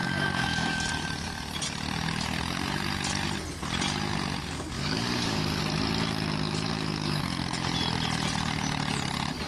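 Tractor engine running with a steady drone, its pitch swelling up and back down three times as if revving.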